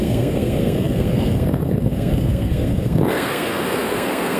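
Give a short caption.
Loud, steady wind rushing and buffeting over a helmet-mounted camera in a jump plane's open door, with the aircraft's engine droning beneath. After the skydivers exit, it carries on as freefall wind.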